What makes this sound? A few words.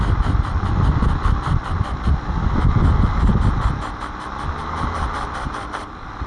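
machine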